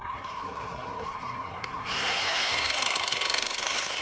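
A small machine starts a loud, rapid mechanical rattle about two seconds in, like a jackhammer or hammer drill.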